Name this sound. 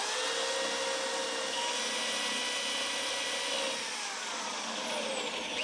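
electric drill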